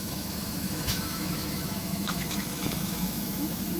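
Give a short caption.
Great Western Railway Small Prairie 2-6-2 tank steam locomotive No. 5526 standing in steam, giving a steady hiss over a low hum. A few sharp knocks break it.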